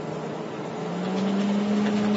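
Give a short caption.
Desktop PC fans spinning up as the computer powers back on to post after its BIOS update.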